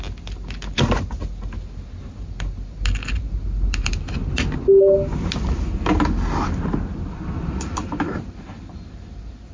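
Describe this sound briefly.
Clicks and small handling noises of a USB-C cable being worked into an RP2040-Zero microcontroller board, with two short two-note computer device chimes.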